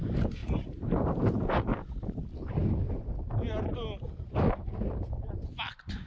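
Wind buffeting the microphone and handling noise from a handheld camera as a man runs over rough ground, with a short burst of his voice about three and a half seconds in.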